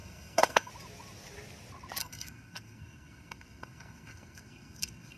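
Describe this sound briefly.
Kitchen knife chopping garlic on a round wooden chopping block.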